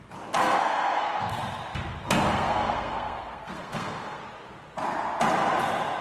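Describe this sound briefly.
Racquetball rally: a steady string of sharp smacks of the ball off racquets, the front wall and the hardwood floor, each ringing out in the enclosed court's echo.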